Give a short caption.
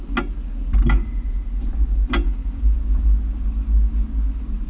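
Toyota FJ Cruiser driving slowly over a rocky creek bed: a steady low rumble from the vehicle, with irregular knocks and clunks as the tyres go over rocks.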